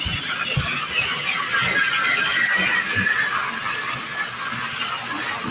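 Toy trains being handled on a track: a small mechanism whirring with a wavering pitch, and a few faint plastic knocks, quieter in the second half.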